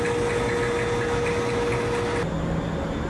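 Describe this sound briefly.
Steady machinery hum of a sleeper train standing at a station platform, a few held tones over a constant hiss.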